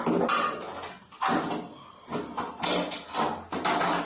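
A circuit breaker panel box being pressed and shifted against a wall by hand: a string of irregular knocks and clatters.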